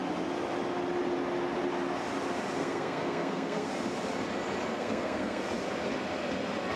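Yellow JR West electric multiple unit (Okayama set E05) running past along the platform track, a steady loud rumble of wheels on rail. A steady hum sounds through roughly the first half and then fades.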